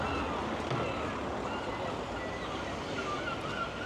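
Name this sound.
gull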